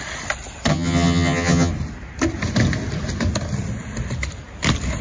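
Skateboard wheels rolling over concrete with a low, steady rumble, broken by sharp clacks, the loudest about a second in and again near the end.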